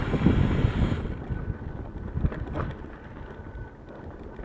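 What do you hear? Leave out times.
Ibis Mojo HD3 mountain bike rolling along a dirt singletrack: tyre rumble and wind buffeting the microphone, with a few sharp clicks and rattles.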